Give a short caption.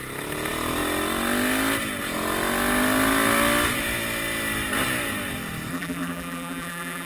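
KTM 690 SMC supermoto's single-cylinder engine heard from on the bike while riding corners.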